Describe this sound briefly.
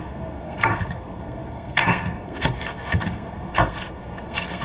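Chinese cleaver chopping garlic on a wooden cutting board.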